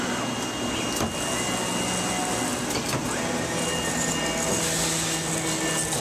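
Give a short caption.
2013 Autometrix Advantage plotter/cutter running, its drive motors whining in held tones that step up and down in pitch as the gantry and head move and change direction, over a steady hiss, with a few sharp clicks as the tool works.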